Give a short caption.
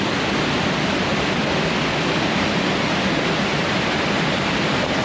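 Waterfalls cascading over sandstone ledges into pools: a steady, even rush of falling water.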